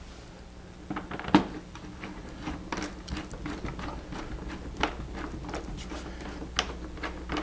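A hand screwdriver driving the large rear wing screw into a foam model airplane: small irregular clicks and scrapes as the screw is turned, with one louder knock about one and a half seconds in, over a faint steady hum.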